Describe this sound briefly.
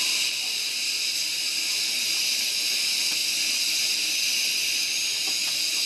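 Dental suction tube hissing steadily as it draws off sodium hypochlorite irrigant during root canal cleaning. Its level drops abruptly a few times.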